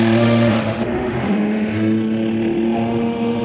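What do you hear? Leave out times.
Rally car engines under hard throttle, pitch climbing and dropping again and again as they rev through gear changes and lift for corners. The sound jumps abruptly several times from one car to the next.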